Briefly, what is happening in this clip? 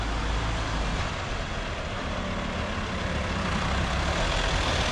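A van driving slowly past on a wet brick street.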